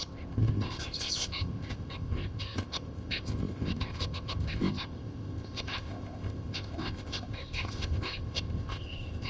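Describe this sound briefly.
Zebra finches calling: a busy run of short, quickly repeated chirping calls, with a few longer held calls mixed in.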